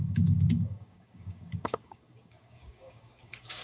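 Typing on a laptop keyboard: a quick run of keystrokes that stops about a second in, followed by a few isolated clicks.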